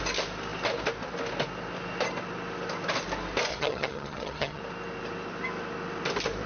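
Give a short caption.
Forest harvester with a Kesla 25RH head working: the machine's engine and hydraulics run with a steady whine that shifts slightly in pitch.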